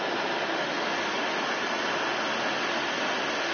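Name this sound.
gas torch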